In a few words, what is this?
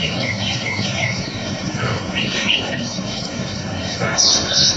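bird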